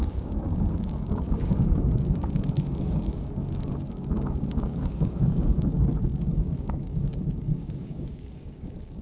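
Small campfire of dry leaves and twigs crackling with many sharp pops over a low, rumbling rush of air as the fire is blown on up close to revive it; the rumble eases off near the end.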